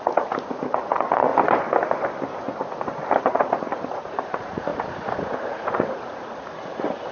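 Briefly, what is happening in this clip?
Fireworks display going off.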